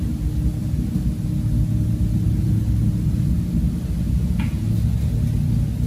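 Steady low background hum, with one light tap about four and a half seconds in.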